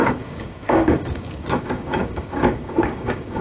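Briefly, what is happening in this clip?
Clicks and knocks of drain-hose fittings being handled and screwed onto a tankless water heater's service valves.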